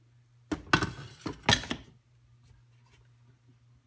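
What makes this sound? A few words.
pouring water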